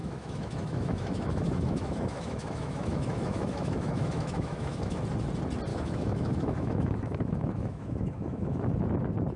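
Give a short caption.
Engine running steadily, likely the tractor that powers the baler.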